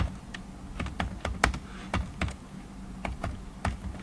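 Computer keyboard keys clicking as a sentence is typed: irregular single keystrokes, about three a second, over a faint steady low hum.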